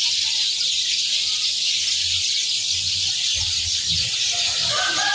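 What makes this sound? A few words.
birds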